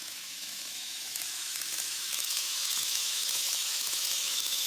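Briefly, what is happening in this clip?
N-gauge model shinkansen (KATO E4 series 'Max Toki') running on its track.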